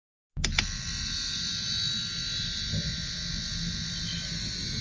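Small cordless rotary tool (mini electric drill) switching on with a couple of clicks about half a second in, then running steadily with a high-pitched whine as its thin bit drills into the end of a small wooden dowel.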